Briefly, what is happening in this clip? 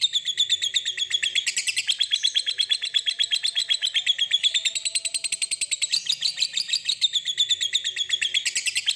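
Lovebird giving a long unbroken 'ngekek' chatter.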